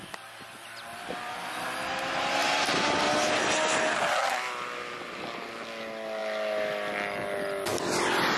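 ESS-supercharged BMW E93 M3's V8, fitted with Dinan high-flow cats, passing close by at speed. The exhaust note builds as the car approaches, then drops sharply in pitch and level about four and a half seconds in as it goes by. Near the end another vehicle passes, its sound rising and then falling in pitch.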